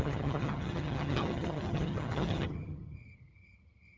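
Wrecked Mazda sedan being dragged through brush on the forest floor: loud scraping and crunching with knocks over a low rumble, which cuts off abruptly about two and a half seconds in. After it comes a faint high chirp, repeating evenly about twice a second.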